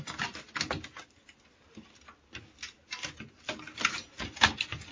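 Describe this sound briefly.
Hands fitting a Wi-Fi antenna and its cables to a desktop PC.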